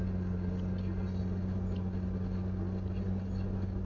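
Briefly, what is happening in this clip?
Volkswagen Passat B5's V6 engine and road noise heard inside the cabin while cruising at a steady speed: an even low drone that holds one pitch throughout.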